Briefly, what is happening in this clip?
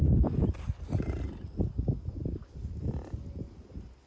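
Bison grunting.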